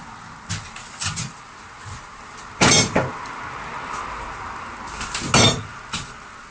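Rummaging among tools: two loud, sharp clacks about three and five and a half seconds in, with a few lighter knocks around them.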